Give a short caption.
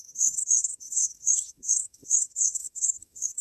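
Songbird nestlings begging.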